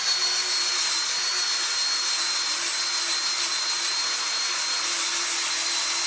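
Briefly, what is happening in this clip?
Handheld power drill spinning a foam scrubbing pad against a glass-ceramic cooktop, running steadily with a high motor whine over the hiss of the pad on the glass.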